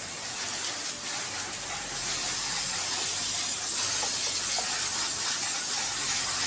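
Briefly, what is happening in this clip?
Garden hose spraying water onto a scooter's body panels and the wet pavement: a steady hiss of spray.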